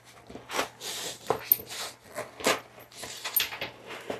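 White foam padding insert being pulled out of a zippered bag, rubbing and scraping against the bag's inside in a run of irregular rustles and squeaky scrapes.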